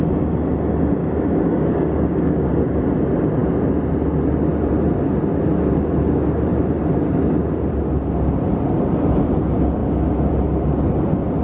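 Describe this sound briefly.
Steady cabin noise of an Airbus A320-200 in flight: the even rush of airflow and engines heard from a window seat, with a low hum underneath.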